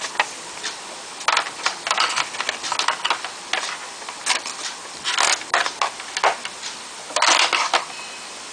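Handling noises: irregular clicks, taps and papery rustles as a sheet of paper and gear on a desk are moved about, starting about a second in, loudest around five and seven seconds in, with a short burst of crackling at the very end. No bass is playing.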